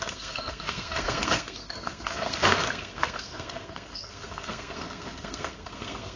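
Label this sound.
plastic bag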